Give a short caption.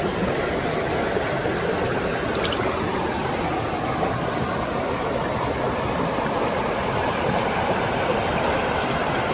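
Small creek running over rocks and little cascades.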